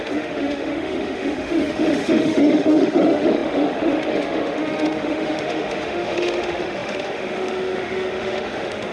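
Large-scale model train rolling along its track, heard from a camera riding on the train: a steady rumble of wheels and running gear with a held whining tone. It swells louder for about a second around two and a half seconds in.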